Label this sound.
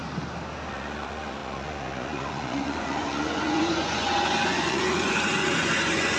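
vehicle engine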